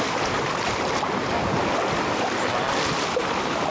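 Water rushing along the hull of a sailing yacht under way, with wind buffeting the microphone. One short, sharp knock about three and a half seconds in.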